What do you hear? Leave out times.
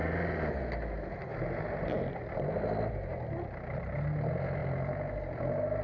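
Off-road 4x4 engines revving up and down again and again under load as the vehicles crawl through rough ground.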